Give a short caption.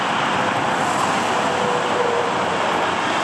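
Twin CFM56-5B turbofan engines of an Airbus A320-216 at taxi idle: a steady rushing noise with a faint whine.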